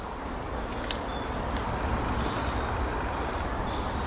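Steady low background rumble with two faint short clicks, one right at the start and another about a second in.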